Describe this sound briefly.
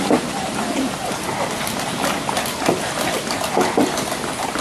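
Puppies' paws knocking and scrabbling on a wooden pallet as they play, in a string of irregular knocks.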